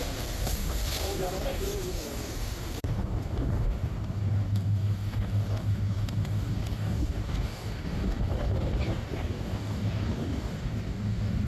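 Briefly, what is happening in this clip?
Several people talking in the background.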